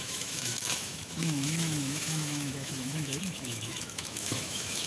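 Dry plant stalks rustling and crackling as they are pulled up and handled, with a few sharp snaps. A low, wavering voice-like hum lasts about two seconds in the middle.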